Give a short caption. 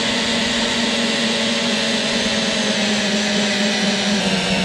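20-volt cordless drill running a 2-inch hole saw into a plastic boat hull: a steady motor whine that sags slightly in pitch.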